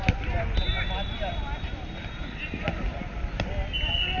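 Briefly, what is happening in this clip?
A soccer ball being kicked back and forth on artificial turf.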